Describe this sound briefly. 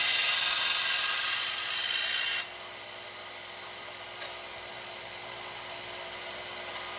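A few metal clicks and knocks as a steel knife blade is clamped into a bevel-grinding jig.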